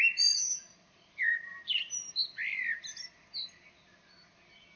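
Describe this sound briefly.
Eurasian blackbird singing.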